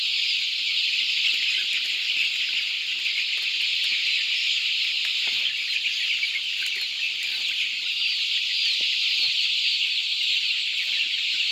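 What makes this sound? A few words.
chicks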